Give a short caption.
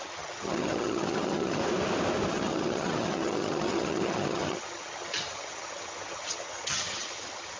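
Rustling and sharp snaps of brush and twigs as someone moves through dense forest undergrowth.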